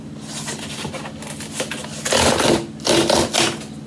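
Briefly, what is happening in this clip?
Cardboard parcel being opened by hand.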